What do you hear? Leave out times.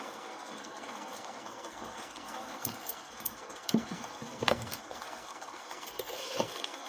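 Spoon and fork clinking and scraping against plates of rice while eating: short, irregular light clicks over a steady background hiss.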